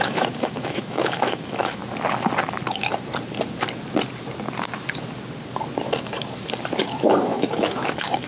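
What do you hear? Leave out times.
Close-miked eating: biting and chewing pan-fried gyoza, tuna kimchi and rice, an irregular run of sharp, crunchy clicks.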